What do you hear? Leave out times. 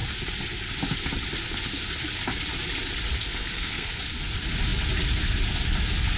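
Steady hissing rush of water spattering and falling behind a frozen waterfall's ice curtain, with a low rumble underneath, growing louder over the stretch.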